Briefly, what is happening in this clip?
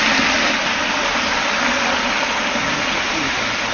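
Chunks of meat sizzling in hot oil in a kazan over coals, a steady hiss that slowly dies down.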